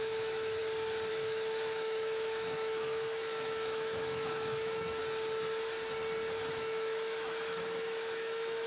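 Electric hand mixer running steadily at one speed, its motor giving a steady high whine while the beaters whip thick cream cheese frosting in a glass bowl.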